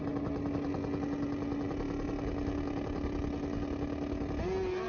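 Drag motorcycles, one a Suzuki Hayabusa with its inline-four, running at the starting line with the engine note held at one steady pitch. About four and a half seconds in, the pitch rises as the bikes launch off the line.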